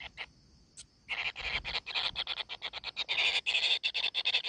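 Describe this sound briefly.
Kingfisher nestlings begging in the nest burrow: a continuous, loud, high, rapid churring stream of calls.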